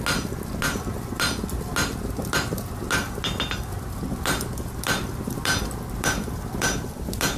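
Blacksmith's hammer striking hot steel on an anvil at a steady pace of a little under two blows a second, each blow ringing, with a brief pause about three and a half seconds in. A low steady rumble runs underneath.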